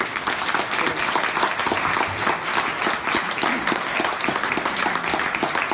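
Audience applauding: many hands clapping in a dense, steady patter that starts about a third of half a second in.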